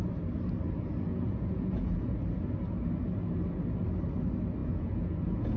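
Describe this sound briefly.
Car driving at steady speed, heard from inside the cabin: a constant low rumble of engine and road noise, with a few faint clicks.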